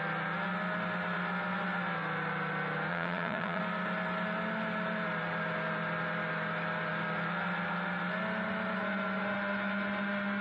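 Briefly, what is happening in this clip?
FPV quadcopter's electric motors and propellers whining steadily, heard from the quad's onboard camera. The pitch drifts up and down a little with throttle, with a brief swoop in pitch late on.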